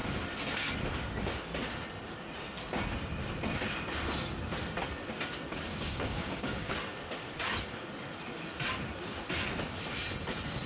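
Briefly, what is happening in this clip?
Passenger train wheels rolling over rail joints and points, a steady low rumble with irregular sharp clicks and clanks, heard from an open coach doorway.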